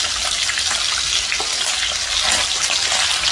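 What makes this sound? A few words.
frying fish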